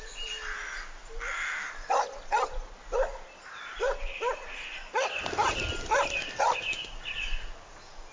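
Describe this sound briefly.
Birds chirping over outdoor street ambience, with many short calls throughout.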